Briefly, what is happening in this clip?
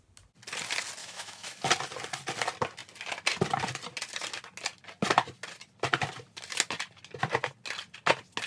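Cardboard shipping boxes and packaging being handled: irregular crinkling, rustling and small knocks.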